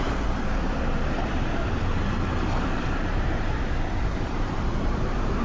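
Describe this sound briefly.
Road traffic on a city street: a steady rush of passing cars and heavier vehicles, with engine notes rising and falling as they pull away.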